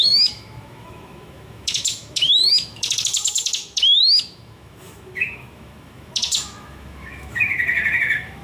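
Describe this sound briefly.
Ciblek gunung, a prinia, singing loudly in repeated short bursts. Each burst is a rapid, very high buzzing rattle ending in quick rising whistles, and a few lower chattering trills come between the bursts.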